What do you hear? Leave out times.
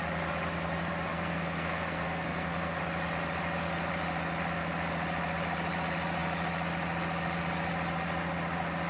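Diesel engines of a Steiger Bearcat four-wheel-drive tractor and a Challenger MT945C tractor running steadily as the Steiger pulls the Challenger during drain tile installation: a loud, constant low drone.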